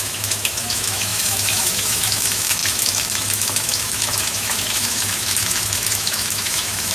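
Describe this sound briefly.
Sliced onions sizzling and crackling in hot mustard oil as they fry, stirred with a spatula in a nonstick pan.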